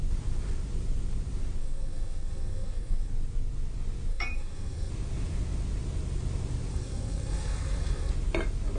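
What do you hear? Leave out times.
A low, steady rumbling drone.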